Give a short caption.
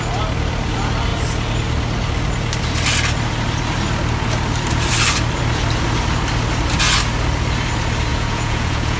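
Heavy army trucks' diesel engines running in a steady low rumble as a convoy drives slowly past, with scattered clicks and knocks.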